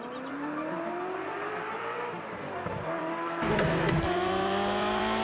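Ferrari 348 ts's 3.4-litre V8 accelerating hard, its pitch climbing steadily, breaking off at a gear change about three seconds in, then climbing again in the next gear. The sound is louder for about two seconds after the shift and cuts off suddenly.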